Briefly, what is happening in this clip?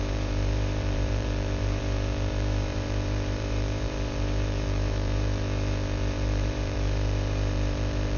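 Steady electrical mains hum and buzz over a constant static hiss, with no change throughout and no keystrokes heard.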